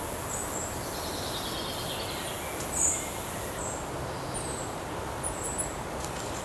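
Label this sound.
bird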